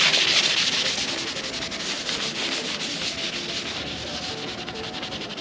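A paper towel rubbed briskly over the hot metal soleplate of a Toko ski waxing iron to clean it before waxing: a continuous dry rubbing that slowly eases off.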